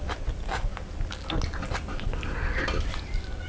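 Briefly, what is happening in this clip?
Close-up eating sounds: the chicken burger being handled and chewed, with many short, sharp wet mouth clicks.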